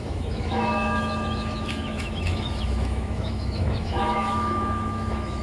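A church bell tolling: two strikes about three and a half seconds apart, each ringing out and slowly fading, its deep hum carrying on between them, over a low rumble.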